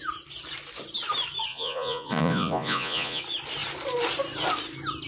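Chickens clucking with many short, high, falling peeps, and one sudden sharp knock about two seconds in.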